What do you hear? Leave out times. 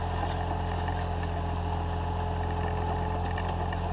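Takeuchi TB014 mini digger's diesel engine running.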